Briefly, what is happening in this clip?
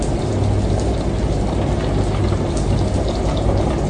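Steady mix of running shower water and rain, with scattered drop ticks, over a low, uneven hum from a running washing machine.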